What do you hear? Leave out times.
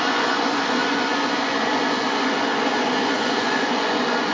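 Airbus A320neo's twin turbofan engines during the landing roll.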